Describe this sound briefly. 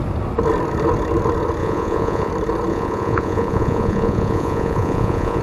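Low rumble of wind and motion on a moving action camera's microphone.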